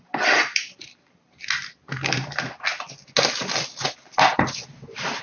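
A sealed hockey card box being opened by hand: cardboard and wrapping tearing and crinkling in irregular bursts, with a sharp knock about four and a half seconds in.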